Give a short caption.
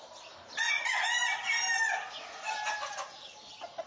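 Several gamefowl roosters crowing over one another in bouts.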